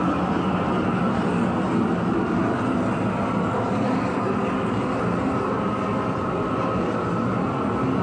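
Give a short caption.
Long-wand propane weed-burner torch burning steadily: a loud, constant rushing noise of the flame that holds at one level throughout.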